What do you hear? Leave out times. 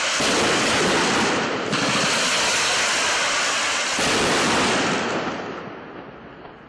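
A 30-shot, 500-gram consumer fireworks cake firing: launches and aerial bursts follow so closely that they run together almost without a break, in repeated loud waves that restart several times.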